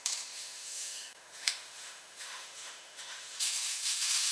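Rolled oats being poured into a mixing bowl: a dry, grainy rustle that grows much louder about three and a half seconds in. A couple of sharp clicks come before it.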